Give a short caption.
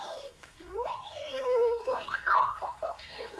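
A young girl giggling and squealing, her high voice sliding up and down in several short spells with brief pauses between.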